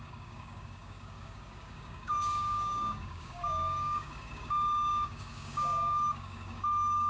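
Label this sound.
school bus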